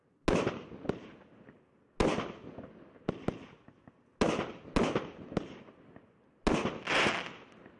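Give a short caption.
A 1.2-inch, 25-shot fireworks cake firing shot after shot.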